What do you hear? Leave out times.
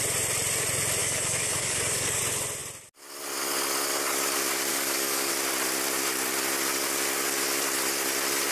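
An engine running steadily.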